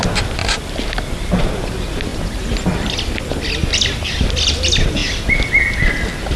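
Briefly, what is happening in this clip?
Birds calling outdoors.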